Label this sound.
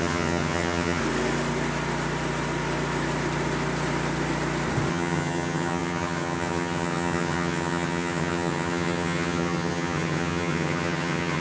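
rice mill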